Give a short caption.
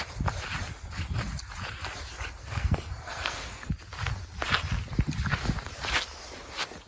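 Irregular footsteps on dry grass and dirt, over a steady low rumble.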